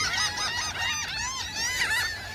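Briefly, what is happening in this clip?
A flock of gulls calling over one another, many overlapping cries at once, as the hungry birds crowd in to be fed.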